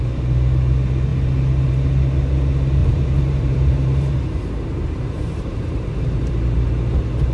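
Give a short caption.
Engine and road noise inside a moving car's cabin.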